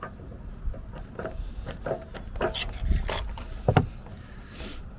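Steel screwdriver shaft, pushed through a recovery shackle's locking pin as a lever, clicking and knocking irregularly against the metal as the pin is turned tight, with one louder knock about four seconds in.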